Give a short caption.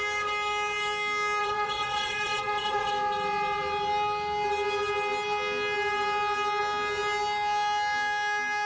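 Many car horns held down at once, a steady blaring chord of several tones that barely breaks.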